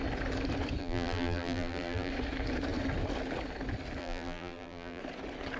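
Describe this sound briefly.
Steady wind rush over a chest-mounted action camera's microphone and the rumble of a Giant Fathom 2 hardtail mountain bike's tyres rolling fast over rocky dirt trail, with a constant low hum and brief dips in level.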